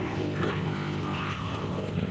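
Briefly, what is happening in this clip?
Motocross dirt bikes' engines revving hard through a dirt-track corner, their pitch rising and falling with each throttle change.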